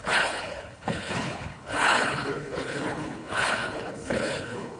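A woman breathing hard from exertion during dumbbell step-ups, with a forceful exhale about every second and a half. Twice there is a short thud, her foot landing on the step box.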